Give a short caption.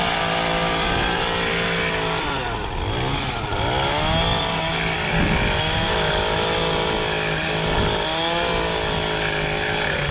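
Gas-powered Echo hedge trimmer's small two-stroke engine running at high revs while cutting shrubs.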